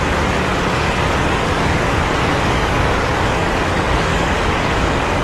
Soundscapes > Urban
AMBTraf-Zh6 Skyline, afternoon, highway, avenue, cars pass by, city rumble FILI URPRU
Ambiência. Skyline, tarde, avenida, carros passando, ruído da cidade, motos, urbano. Gravado no Aleixo, Manaus, Amazonas, Amazônia, Brasil. Gravação parte da Sonoteca Uirapuru. Em stereo, gravado com Zoom H6. // Sonoteca Uirapuru Ao utilizar o arquivo, fazer referência à Sonoteca Uirapuru Autora: Beatriz Filizola Ano: 2025 Apoio: UFF, CNPq. -- Ambience. Skyline, afternoon, highway, avenue, cars pass by, motorcycles, city rumble. Recorded at Aleixo, Manaus, Amazonas, Amazônia, Brazil. This recording is part of Sonoteca Uirapuru. Stereo, recorded with the Zoom H6. // Sonoteca Uirapuru When using this file, make sure to reference Sonoteca Uirapuru Author: Beatriz Filizola Year: 2025 This project is supported by UFF and CNPq.
vehicles, honk, car, bus, birds, field-recording, brazil, ambience, rumble, city, soundscape, general-noise, traffic